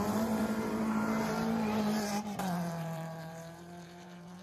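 Rally car engine held at high revs as the car passes close by. About two and a half seconds in, the revs drop sharply with a short crack, and the engine carries on at lower, steady revs while the sound fades.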